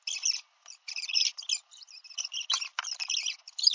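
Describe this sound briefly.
Fast-forwarded audio: talking voices sped up into high, squeaky chipmunk-like chatter, a quick string of short chirping syllables with no low end.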